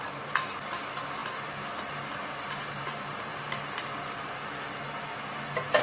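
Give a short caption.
Metal tongs clicking and scraping against a frying pan and a ceramic plate as spaghetti is plated.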